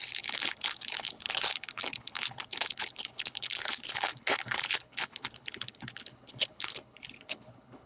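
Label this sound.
card pack wrapper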